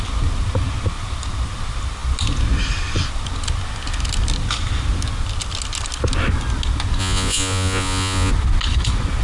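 Scattered sharp clicks and clinks of metal climbing hardware, carabiners and rope devices, as a climber handles his rope, over a steady low rumble on a helmet camera.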